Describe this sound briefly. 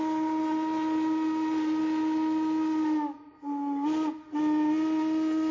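Jeddo Coal 85 steam locomotive's Powell hooter whistle blowing the grade-crossing signal.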